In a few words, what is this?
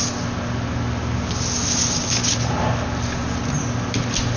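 hum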